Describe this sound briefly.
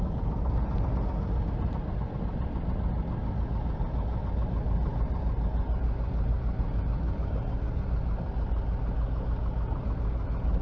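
Van's RV-10 light aircraft's piston engine and propeller running steadily, heard from inside the cabin.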